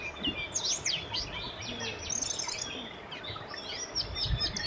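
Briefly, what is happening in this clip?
Many birds chirping and trilling over one another above the steady babble of a river, with a low rumble now and then.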